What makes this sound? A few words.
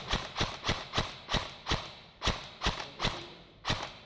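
airsoft gun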